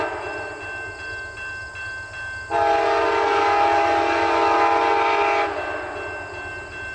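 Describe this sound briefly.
Canadian National diesel locomotives running past with a steady rumble of engines and freight cars.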